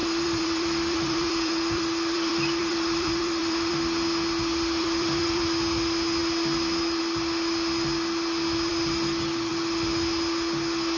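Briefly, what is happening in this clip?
Handheld electric drill running at constant speed, boring into an old battery.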